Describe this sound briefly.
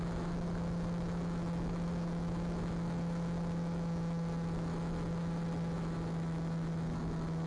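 Wing Dragon 4 radio-control plane's motor and propeller running at a steady, unchanging pitch, a continuous drone over a rushing noise.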